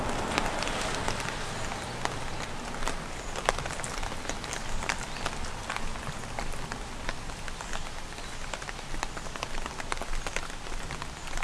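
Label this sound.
rain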